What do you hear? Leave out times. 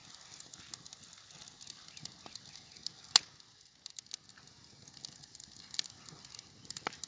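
Open wood fire crackling, with scattered sharp pops.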